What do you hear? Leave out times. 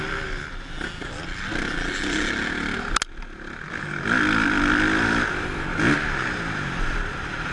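Honda motocross bike engine revving up and falling back again and again as it is ridden around a dirt track, heard from a camera on the rider with wind noise.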